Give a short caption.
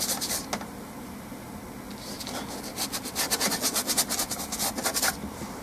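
Paintbrush scrubbing oil paint onto textured paper: a scratchy rubbing that comes in four bursts of quick back-and-forth strokes.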